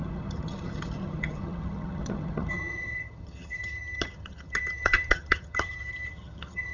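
Microwave oven running with a low hum that stops about two and a half seconds in, followed by short beeps about once a second, signalling that the heating cycle is done. Light clicks and scrapes of a knife against a plastic measuring cup sound alongside.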